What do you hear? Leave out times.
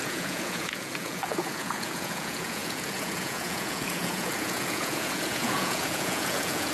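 Shallow mountain stream running over rocks.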